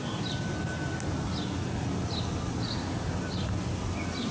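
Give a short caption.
Wind rumbling on the microphone.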